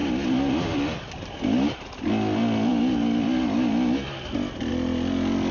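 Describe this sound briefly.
Husqvarna TE300i two-stroke enduro engine pulling hard up a steep, rocky hill climb, the throttle opening and closing over and over.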